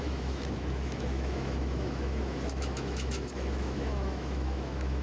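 Steady low drone of a boat's engine over an even hiss of water and air, with a few brief high clicks about halfway through.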